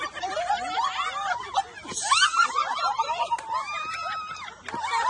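A group of women laughing and shrieking together, many high voices overlapping with excited chatter.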